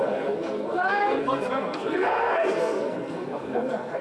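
Several people talking over one another, with a man's raised voice calling out about a second in and a louder outburst of voices around two and a half seconds.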